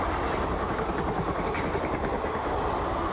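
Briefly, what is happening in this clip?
ICF passenger coaches of the Doon Express rushing past at speed.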